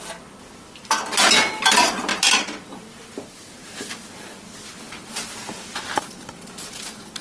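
Kitchen clatter of dishes and utensils being handled: a quick run of sharp knocks starting about a second in and lasting about a second and a half, then a few faint ticks.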